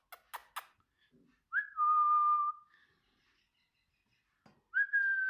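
Four quick clicks in the first second, then two steady whistled notes about a second long each, the second a little higher, each opening with a short slide in pitch.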